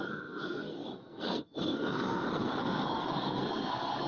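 Propane roofing torch burning steadily as it heats the underside of a torch-down roofing membrane being pressed into place. The noise briefly cuts out about one and a half seconds in, then resumes.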